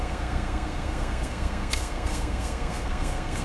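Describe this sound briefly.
Paintbrush bristles dabbing and scratching paint onto a sculpted model tree: an irregular run of small scratchy ticks, heard over a steady low hum.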